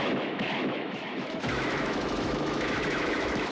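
Film gunfire: a sudden loud blast of shots just after the start, then dense, continuous shooting and commotion.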